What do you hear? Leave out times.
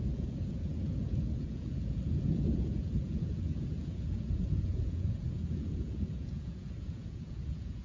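Rolling thunder.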